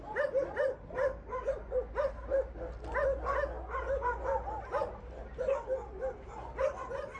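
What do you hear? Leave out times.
Many dogs barking and yipping, short overlapping barks keeping up continuously.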